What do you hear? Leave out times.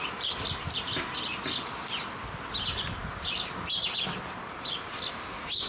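House sparrows chirping.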